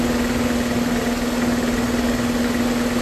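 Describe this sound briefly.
A machine's steady hum: one constant low tone with a fainter higher tone, unchanging throughout.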